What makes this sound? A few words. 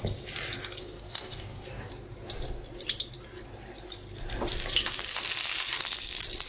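frying pan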